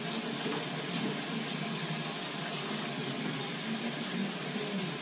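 Water running steadily from a shower fed through a Moen single-handle valve.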